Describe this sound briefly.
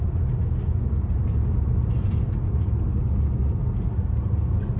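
Steady low road and engine rumble inside the cabin of a car driving along a country road.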